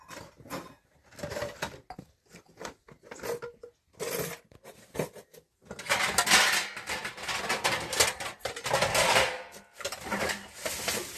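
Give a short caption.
Metal dishes and pots clattering and clinking as they are handled in a plastic basket.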